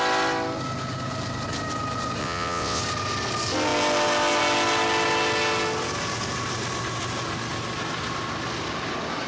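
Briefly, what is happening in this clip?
BNSF double-stack intermodal train passing, led by GE diesel locomotives.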